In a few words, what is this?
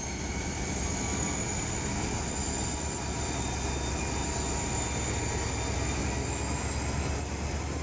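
diesel locomotive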